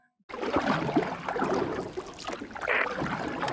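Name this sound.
water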